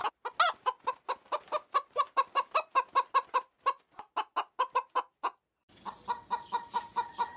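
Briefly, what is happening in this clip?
Hens clucking.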